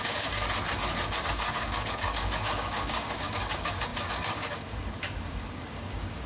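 Electric can seamer running with an aluminium beer can spinning on it while the seaming roller forms the seam on the lid, a steady machine noise with a fast, fine rhythm. It stops about four and a half seconds in, followed by a faint click.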